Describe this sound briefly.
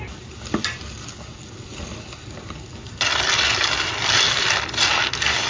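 Metal kitchenware clinking and scraping: utensils against pots and dishes.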